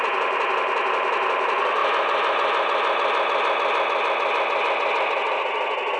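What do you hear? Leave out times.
QSI Quantum sound decoder in an HO-scale Atlas Fairbanks-Morse Train Master playing diesel engine sound through the model's small speaker as the locomotive runs. A steady engine drone.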